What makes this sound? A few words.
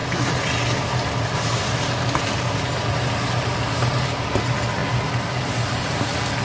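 cooking pan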